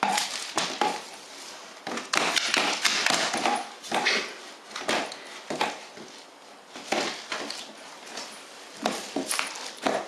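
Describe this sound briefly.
A German shepherd playing with a tube-shaped treat toy, mouthing and chewing it and knocking and pushing it about on the floor, with irregular knocks, scrapes and rustles throughout.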